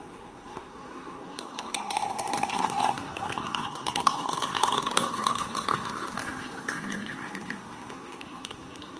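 Water poured from a kettle into the narrow cylindrical tank of a Wacaco Kompresso hand espresso maker, starting about one and a half seconds in. The pouring note rises steadily in pitch as the tank fills, with a fine spattering crackle over it, and fades out near the end.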